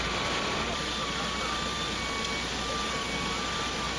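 Heavy vehicle engines idling with a steady low rumble. From about a second in, a thin, steady high tone sounds over it.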